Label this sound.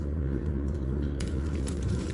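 paper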